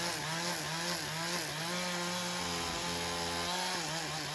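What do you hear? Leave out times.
A motor-driven saw cutting through wood, running steadily, its motor pitch wavering up and down as the load on the blade changes.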